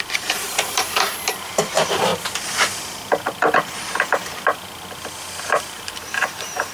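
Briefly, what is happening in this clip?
Scattered small clicks and taps of a hand screwdriver and metal cabinet hardware as a knob is fitted to a cabinet door.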